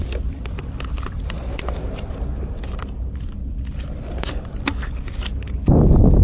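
Small clicks, crackles and scrapes of fishing tackle being handled: fishing line and a lure packet worked by hand over a tackle bag. About six seconds in, a much louder low rush of wind on the microphone sets in.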